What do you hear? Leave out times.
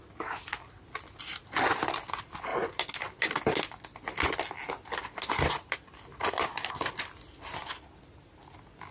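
Cardboard-and-plastic cable packaging handled and opened by hand: crackling, crinkling and tearing as the box flap is pried open.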